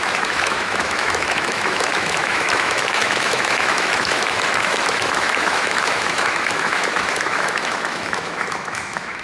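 Audience applauding: dense clapping that thins out and dies away near the end.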